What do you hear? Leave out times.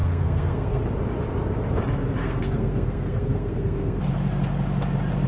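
Engine and road noise inside the cabin of an old van on the move, a steady low engine hum whose note shifts a couple of times.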